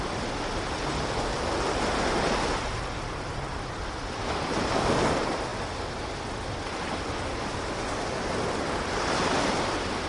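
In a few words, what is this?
sea waves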